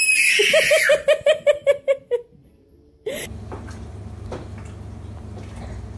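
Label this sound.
laughter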